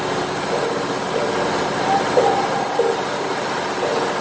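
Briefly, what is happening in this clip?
Canal water bus's diesel engine running steadily under way: a loud, unbroken drone.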